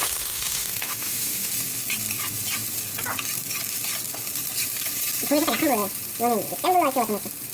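Chopped green onions frying in a nonstick frying pan with a steady sizzle, stirred with a silicone spatula that scrapes and taps the pan now and then. A voice is heard briefly in the last few seconds.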